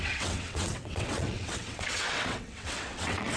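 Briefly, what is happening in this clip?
Bakery handling noises: irregular scraping and rustling with a few knocks as baked pide flatbreads are moved and brushed on the counter, over a steady low hum.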